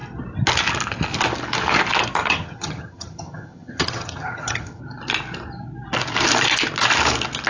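Snail, clam and mussel shells clattering and clicking against each other and the plastic basin as a hand rummages through them, in a few spells of rattling with a quieter stretch in the middle.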